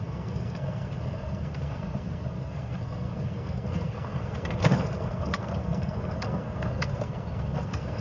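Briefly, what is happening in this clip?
Small roofed utility vehicle driving along a dirt track: a steady low rumble from the vehicle and its tyres, with scattered light rattles.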